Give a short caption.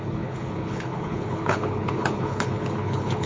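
Prestinox 680 Auto slide projector switched on.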